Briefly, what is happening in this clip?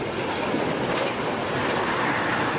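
Passenger train coaches rolling past close by: a loud, steady rumble of steel wheels on rail, broken now and then by sharp clacks as the wheels cross rail joints.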